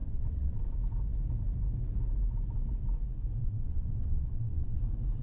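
Car driving along, heard from inside: a steady low rumble of engine and road noise.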